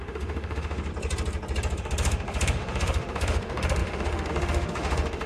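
Diesel tractor engine running with a fast, even knocking beat.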